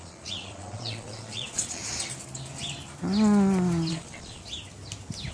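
Small birds chirping over and over. About three seconds in comes a drawn-out, bleat-like cry about a second long, falling slightly in pitch: the loudest sound.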